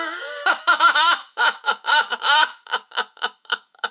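A woman laughing: a long fit of quick 'ha' bursts that begins loud and breaks into separate, fading pulses toward the end.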